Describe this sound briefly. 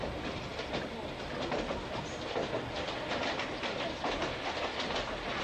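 Interior of a JNR old-type passenger coach on the move: the wheels clack irregularly over rail joints above a steady running rumble.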